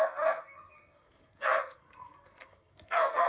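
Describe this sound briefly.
Dog barking in repeated short, sharp barks, some single and some in quick runs.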